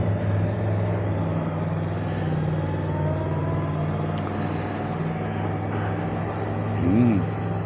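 Motorcycle engine running at low, steady revs while riding, with a fainter whine rising in pitch over the first few seconds. A short rising-then-falling tone sounds about seven seconds in.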